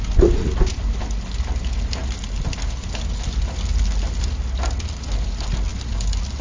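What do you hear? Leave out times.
Cardboard burning: a steady crackle of small sharp snaps over a low rumble of flame.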